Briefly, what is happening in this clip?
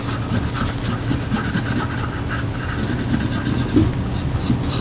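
A small tool rubbing and scraping old, sticky leatherette adhesive residue off the metal body casting of a Kodak Retina IIIS camera, in quick repeated strokes.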